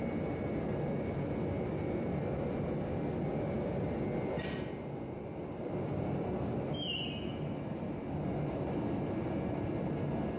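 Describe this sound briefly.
Loud, steady roaring machine noise with a faint high steady whine, broken by a few short sharp knocks.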